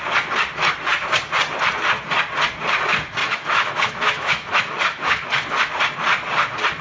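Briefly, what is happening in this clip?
Rottweiler puppy digging at the pad in its wire crate.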